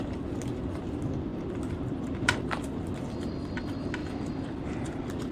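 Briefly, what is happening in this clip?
Close-up eating sounds of roasted chicken being torn apart by hand and chewed: scattered small wet clicks and smacks.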